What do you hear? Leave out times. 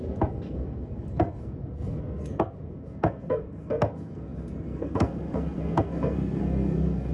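Knife cutting fresh tuna on a wooden chopping block.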